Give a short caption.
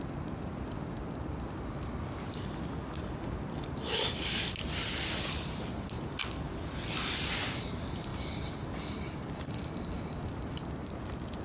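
Scattered light clicks and scrapes of small camp utensils and gear being handled.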